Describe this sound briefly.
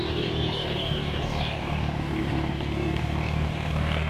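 Toyota Supra MK5's turbocharged straight-six with a loud Fi aftermarket exhaust. The engine runs steady at low revs.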